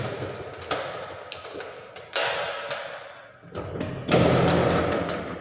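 Aluminium-framed glass balcony door being unlatched and pushed open: four sudden clunks and rattles, each trailing off over a second or so, the last one the loudest.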